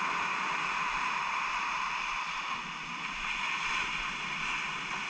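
Ocean surf washing in over the beach: a steady, even rush of water.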